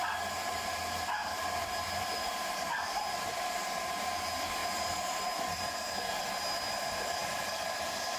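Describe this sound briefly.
GX-E-CS2 12-volt portable high-pressure air compressor running steadily as it pumps up a small high-pressure air tank: a loud, even machine whine with several constant tones from its motor, pump and cooling fan.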